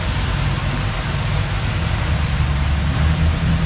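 Steady rush of a waterfall pouring down close by, with a low rumble underneath; it fades away near the end.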